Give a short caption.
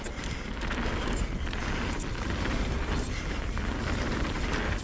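Mountain bike descending a dirt trail, heard through an action camera's microphone: a steady rush of wind on the microphone and tyre noise, with frequent knocks and rattles from the bike over bumps.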